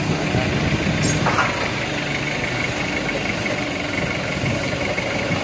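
LiuGong forklift's engine running steadily at low speed while the truck is manoeuvred, with one sharp knock about one and a half seconds in and a faint steady high whine joining about a second later.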